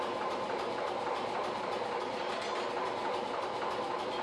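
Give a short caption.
Power hammer running with rapid, continuous blows on hot steel held in tongs under a texturing top tool.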